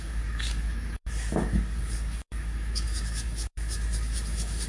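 Coloured pencil scratching on paper in back-and-forth colouring strokes, quicker and more rhythmic in the second half, over a low steady hum. A brief low sound comes about one and a half seconds in, and the audio cuts out for an instant about every second and a quarter.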